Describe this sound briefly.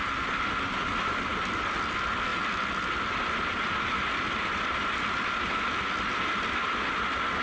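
Honda CRF250L single-cylinder four-stroke running at a steady cruising speed on asphalt, its engine drone mixed with wind and road noise as picked up by an onboard action camera, with a constant high whine over it.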